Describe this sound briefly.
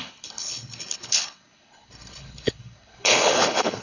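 Irregular handling noise: rustling and scraping in bursts.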